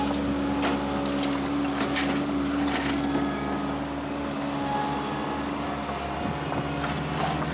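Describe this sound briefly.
Engine of a paving-stone laying machine running steadily, with sharp clacks and knocks now and then.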